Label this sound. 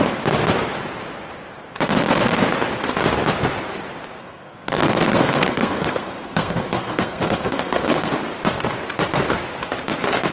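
fireworks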